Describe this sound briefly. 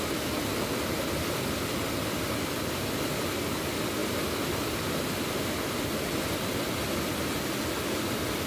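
Steady rushing of a muddy river in flood, its turbulent water tumbling over rocky rapids without a break.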